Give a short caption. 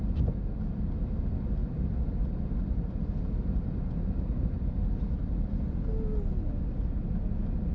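Steady low rumble of a car idling while stopped, heard from inside the cabin.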